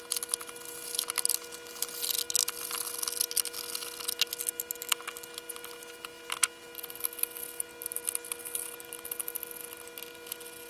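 Hard plastic case of a benchtop signal generator being handled and pulled apart: irregular clicks, knocks and scrapes of the plastic shell. A faint, steady whine of several pitches runs underneath.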